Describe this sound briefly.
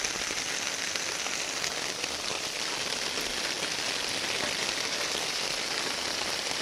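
Heavy rain falling steadily onto a flooded street, an even hiss of drops striking standing water.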